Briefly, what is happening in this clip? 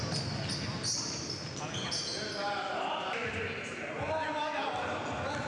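Live sound of a basketball game in a large gym: a basketball bouncing on the hardwood floor, sneakers squeaking in short high chirps, and players calling out, all echoing in the hall.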